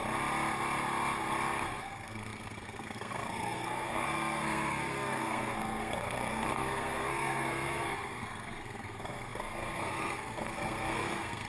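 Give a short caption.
Quad bike (ATV) engine running close under the rider on a dirt trail.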